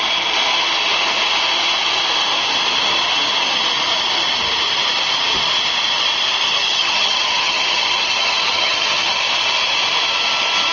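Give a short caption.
CNC wood lathe with router spindles cutting spiral twists into a turning wooden baluster: a steady, unbroken machine noise with a high whine from the spindle motors.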